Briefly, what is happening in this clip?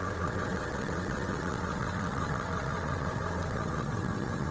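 1999 Ford F250 Super Duty's 7.3-litre V8 diesel engine idling steadily with diesel clatter.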